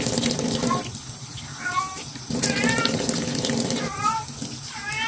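A cat meowing over and over, about one short call a second, over running tap water with splashing.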